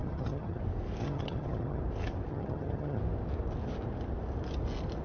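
Steady low outdoor rumble with a few scattered light clicks and rustles from plastic food packaging and tableware being handled beside a grill.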